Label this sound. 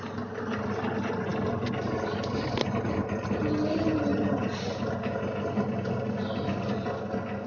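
packing machine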